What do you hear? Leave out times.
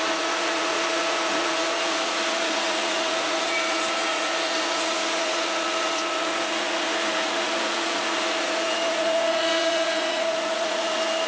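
High-frequency spindles of a CNC horizontal machining center running with a steady whine and hiss, with several short, sharper bursts as the carbide cutters machine the wood during tenon and haunch work.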